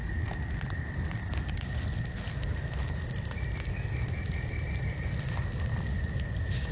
Soundscapes > Nature
Campfire 1 - Australian Bush
Outdoor campfire recorded on iphone 14 in Australian bush. Crackle and flame sounds of mostly burning leaves and kindling. Some footsteps (approx #00:28-00:40), more steps and spraying of insect repellent with slight cough (male) (approx #1:35-2:13), footsteps on leaves (#3:00-3:24), more steps plus raking of leaves (from #4:06-end).
fire, Australia, bush, Insects, Birds, Footsteps, nature, Campfire, flames, raking, crackling, outdoor, ambience, field-recording